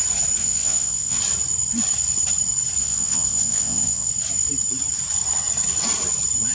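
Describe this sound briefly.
Steady, high-pitched insect drone, with a few faint ticks over it.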